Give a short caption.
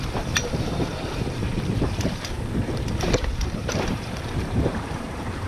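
Wind buffeting the microphone of a camera worn by a cyclist riding a mountain bike, a steady low rumble with scattered short clicks and rattles.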